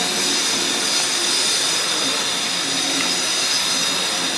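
Steady hiss of background noise, with no distinct events.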